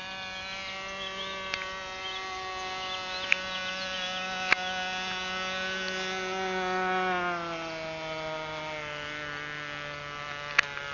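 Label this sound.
model airplane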